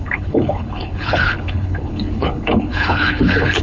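Sea water sloshing against the hull of a small open boat, swelling twice, with scattered light knocks and a faint steady hum beneath.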